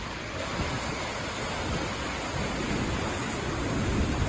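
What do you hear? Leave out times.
Steady rushing roar of a waterfall plunging into its pool, with wind gusting on the microphone as an uneven low rumble.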